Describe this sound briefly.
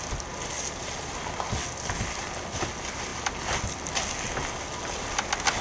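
Raw ground-meat meatloaf mixture being kneaded by hand in a stainless steel bowl.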